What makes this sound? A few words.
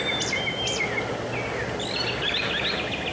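wild turkey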